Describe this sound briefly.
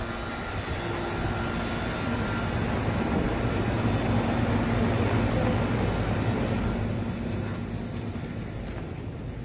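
Rooftop packaged air-conditioning unit running: condenser fans blowing and the compressor humming, steady, with a low drone and a few steady tones.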